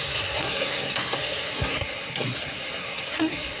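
Chopped vegetables and spice powder sizzling in an aluminium pressure cooker pot while being stirred with a spatula. Through the steady frying, the spatula scrapes and knocks against the pot several times.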